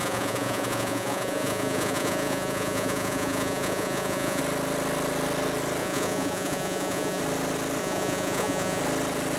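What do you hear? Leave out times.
1969 Chevrolet Malibu's engine running steadily.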